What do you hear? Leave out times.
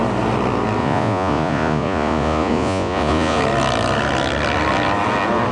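Sidecar motocross outfits' motorcycle engines revving hard, the pitch rising and falling without pause as the riders accelerate and back off.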